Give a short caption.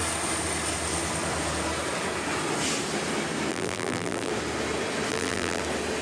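CN diesel freight locomotives passing close by, a strong low engine drone with a few sharp clacks from the wheels.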